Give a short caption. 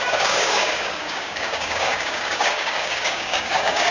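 Homemade electric model train running around its foil-covered track, giving a steady, rattling clatter of rapid clicks.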